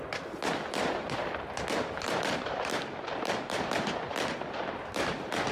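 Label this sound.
fireworks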